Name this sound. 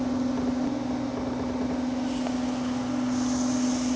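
hum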